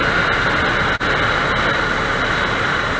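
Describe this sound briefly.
Steady cabin drone of a single-engine light aircraft in flight, engine and airflow blended into an even noise.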